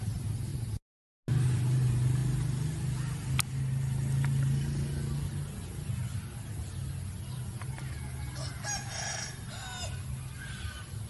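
A steady low hum, cut to silence for half a second about a second in. About eight and a half seconds in, a rooster crows once for about a second and a half.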